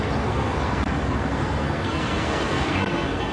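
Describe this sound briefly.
Steady city street traffic noise, with a continuous low rumble of passing vehicles.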